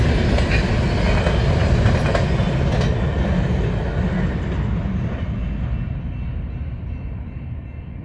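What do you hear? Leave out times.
Grain train's covered hopper cars rolling past close by, steel wheels running on the rails.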